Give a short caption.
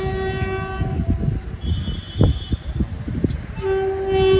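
WAP7 electric locomotive sounding its horn in several long blasts as it approaches at speed.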